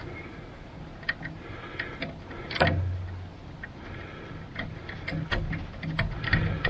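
Light, irregular metallic clicks and ticks from the plow pump motor and its steel mounting hardware being handled and fitted by hand. One sharper click comes about three seconds in, and the clicks come more often near the end.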